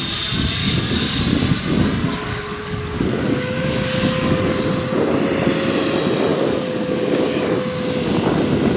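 Electric ducted fan of a radio-controlled model jet whining in flight over a rushing low noise. The whine steps up in pitch twice in the first few seconds as the fan spools up, then holds steady and eases slightly near the end.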